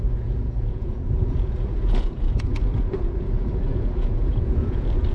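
Steady low rumble of wind and tyre noise from riding a bicycle, picked up by a bike-mounted action camera. A few sharp clicks come about two to three seconds in.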